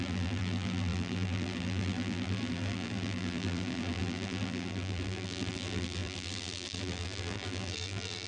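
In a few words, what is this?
power tool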